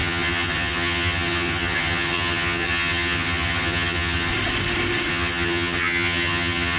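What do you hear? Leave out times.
Steady background machine hum with a constant low tone, and a few faint sharp clicks and taps from small screws and a plastic fork cover being handled.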